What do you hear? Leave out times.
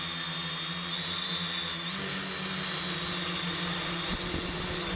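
Multirotor drone's electric motors and propellers whirring in flight, heard from the camera on board, their pitch drifting up and down as the throttle changes, over a steady high whine.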